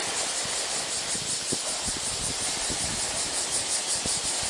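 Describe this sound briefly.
Steady wash of small waves on a coral-rock shore, with insects chirping high up in a fast, even pulse. Irregular low bumps of wind on the microphone come and go.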